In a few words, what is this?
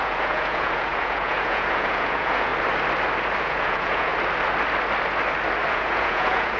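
audience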